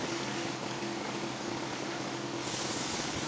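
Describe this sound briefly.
Large sawmill band saw running steadily while a timber slab is fed through it on the carriage.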